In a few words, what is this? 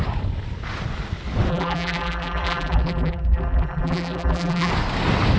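skis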